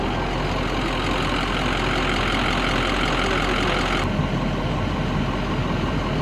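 An engine running steadily in the background, heard as a constant low hum under a broad hiss; the higher hiss drops away about four seconds in.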